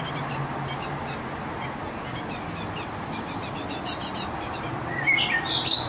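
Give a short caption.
Great tits calling in four bursts of high chirps and fast ticking calls: newly fledged young begging to be fed by a parent.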